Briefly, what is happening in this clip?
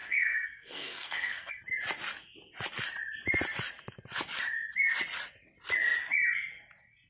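Kitchen knife chopping red onion on a wooden board.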